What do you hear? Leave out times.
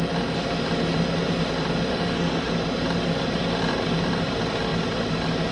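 A vehicle's engine running steadily while driving, heard from on board along with road noise.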